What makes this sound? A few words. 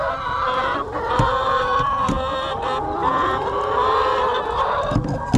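chickens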